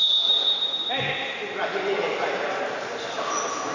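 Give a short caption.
Futsal match play in an echoing sports hall: players shouting and calling to each other, with the ball being kicked and bouncing on the wooden floor.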